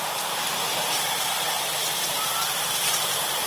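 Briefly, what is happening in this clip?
Steady outdoor hiss of forest ambience, with a faint high steady tone running through it and a few brief clicks.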